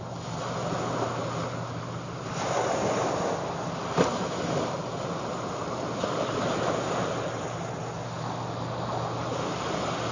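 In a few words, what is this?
waves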